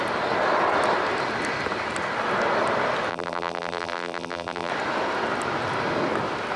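Jet airliner's engines at high power as it rolls down a wet runway, kicking up spray: a steady, continuous rush of jet noise with slight swells.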